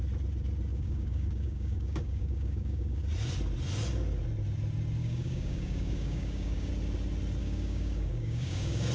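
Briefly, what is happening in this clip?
Old Ford pickup plow truck's engine running at a steady idle.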